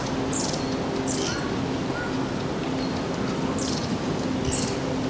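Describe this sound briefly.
Long-tailed tits calling: short, thin, very high notes come a few at a time, scattered irregularly, with an occasional lower short note. A faint steady low hum lies underneath.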